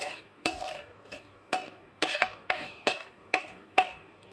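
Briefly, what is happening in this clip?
Spatula scraping and knocking against the inside of a mixing bowl as thick rava cake batter is scraped out into a cake tin.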